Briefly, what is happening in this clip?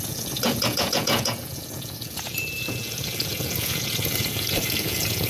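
Kitchen handling at a gas stove: a metal spoon clinking and scraping against a steel pot.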